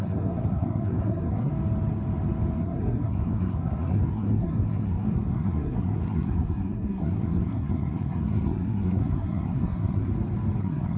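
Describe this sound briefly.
In-flight cabin noise of a Boeing 777-300ER heard from a window seat beside the wing: a steady, deep roar of airflow and GE90 engines.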